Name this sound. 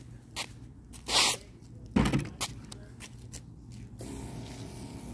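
footsteps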